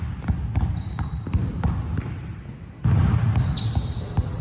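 Basketball being dribbled hard and fast on a gym floor, an irregular run of bounces, with short high sneaker squeaks; the bouncing and movement grow louder about three seconds in.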